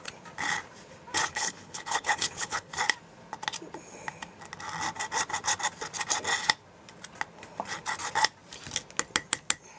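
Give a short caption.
Fine-toothed razor saw cutting into a black plastic part with short back-and-forth rasping strokes in several spells, deepening a cut that was too shallow.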